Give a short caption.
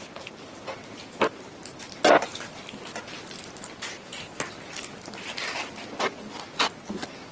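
Kitchen knife cutting raw chicken on a plastic cutting board: irregular clicks and knocks of the blade against the board and wet handling of the meat.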